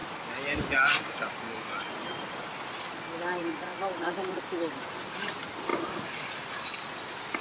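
Steady high-pitched drone of insects singing. Faint distant voices come in about halfway through.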